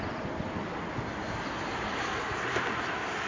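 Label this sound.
jet airliner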